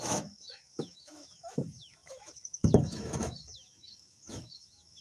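Clay bricks being set down and knocked into place on a corrugated asbestos-cement roof sheet: a handful of separate knocks, the loudest a longer knock and scrape about three seconds in. Small birds chirp throughout.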